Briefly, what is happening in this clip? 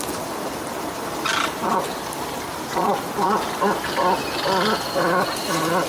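Ducks quacking on the river.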